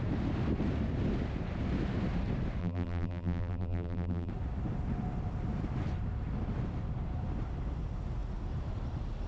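Car driving: steady wind noise buffeting the camera microphone over the rumble of the road and engine, with a faint steady whine for a few seconds in the middle.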